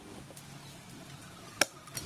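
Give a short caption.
Blade chopping chicken feet on a thick wooden chopping board, cutting off the claw tips: six sharp chops at uneven intervals.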